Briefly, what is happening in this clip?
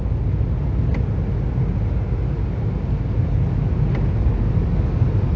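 Steady low rumble of road and engine noise inside a car's cabin while driving through standing floodwater.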